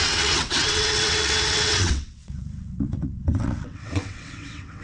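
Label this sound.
drill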